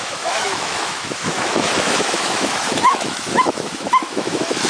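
Small waves washing ashore with wind on the microphone, and about two and a half seconds in, a dog's three short barks about half a second apart.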